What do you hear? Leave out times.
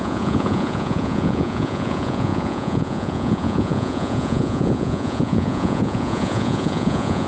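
Wind rumbling on the microphone over breaking surf, mixed with the engines of wooden fishing boats motoring through the waves.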